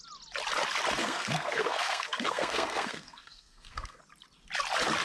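Water splashing as a hooked largemouth bass thrashes at the surface while it is brought in, in two bouts: a long one of about two and a half seconds, then a short one near the end.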